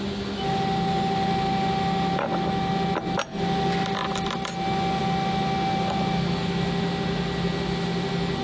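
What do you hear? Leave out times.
Steel vise parts and a hex key clicking and clinking against each other: single clicks.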